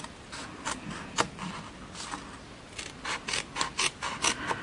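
Scissors cutting a thin strip off the edge of folded paper: faint short snips, a few scattered at first, then a quicker run of about four a second over the last two seconds.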